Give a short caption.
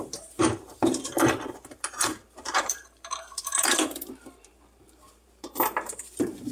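Metal parts of a washing machine's drive motor and its mount clattering and knocking under the hands as the motor is worked loose and taken out.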